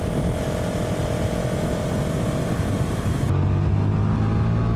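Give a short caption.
Motorcycle engine and wind noise heard from the rider's position while cruising at steady speed. First comes the KTM 690 SMC R's single-cylinder.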